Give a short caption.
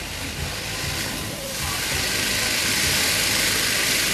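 Garden ambience.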